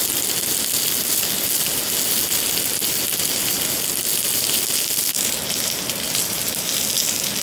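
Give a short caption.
Liver wrapped in caul fat sizzling on a hot cooking stone: a steady frying hiss full of small pops and spits as the fat renders.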